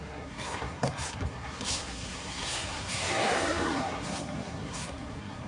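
Sparse, irregular clicks and knocks of a hand wrench working the front eye bolt of a Mustang rear leaf spring as it is tightened. A falling whine sounds in the background about halfway through, over a steady low shop hum.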